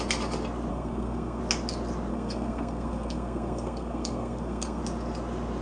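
Scattered faint clicks and taps of African grey parrots' beaks picking at mango in plastic food cups, over a steady low hum.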